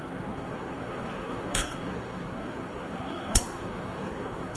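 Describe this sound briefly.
Four short, sharp clicks and taps from handling the small metal clamp and thread at the top of a pendulum's lab stand while the string is lengthened, the loudest late on, over a steady room hiss.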